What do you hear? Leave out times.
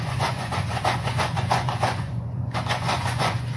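Hand-twisted spice grinder grinding over a wok: rapid crunching clicks in two runs with a short pause between, over a steady low hum.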